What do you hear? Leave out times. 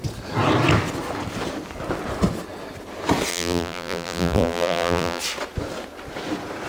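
Large cardboard bike box being lifted and slid up off a foam-packed e-bike.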